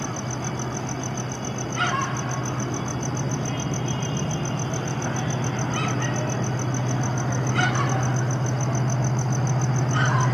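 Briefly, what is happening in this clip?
EMD WDP-4D diesel locomotive approaching from a distance at speed: a low engine drone growing steadily louder.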